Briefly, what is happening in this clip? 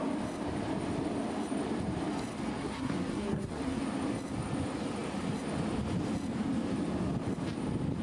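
Jet fighter flying past at a distance, its engines giving a steady noise that holds at one level throughout.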